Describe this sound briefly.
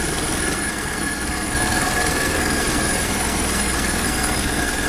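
Helicopter in flight heard from inside the cabin.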